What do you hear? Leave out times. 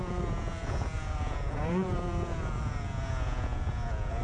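Dirt bike engine revving, its pitch rising and falling again and again with the throttle, holding steady for a moment between.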